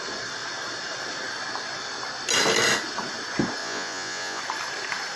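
A pot of potato curry heating on the stove with a steady faint hiss; about two and a half seconds in, two quick loud metallic clatters of cookware come close together, then a small click.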